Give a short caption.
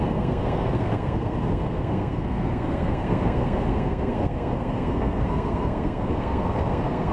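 Yamaha BW's scooter riding at a steady cruising speed: a continuous rush of wind on the microphone mixed with the scooter's engine and tyre noise, even and unchanging throughout.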